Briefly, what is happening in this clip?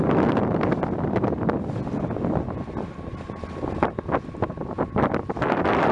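Wind buffeting the microphone over the rush and splash of water along the hull of a small wooden boat under way.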